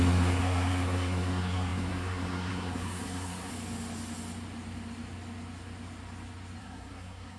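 Alishan Forest Railway diesel locomotive and its train moving away after passing close by. A steady low engine drone fades gradually as the train recedes down the track.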